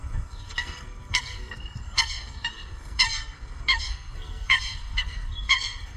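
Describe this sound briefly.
A goose honking over and over.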